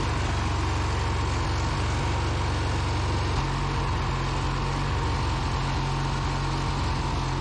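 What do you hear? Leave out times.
Riding lawn mower engine running steadily while the mower drives over a dirt trail, with a steady whine alongside it; the engine note shifts a few times.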